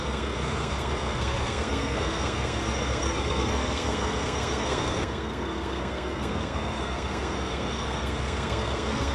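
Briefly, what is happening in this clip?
Steady diesel engine noise of heavy machinery running, excavators and a dump truck at work.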